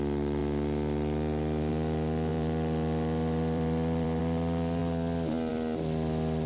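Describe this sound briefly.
Minibike engine heard from on board at racing pace, revs climbing along the straights and falling away into the corners.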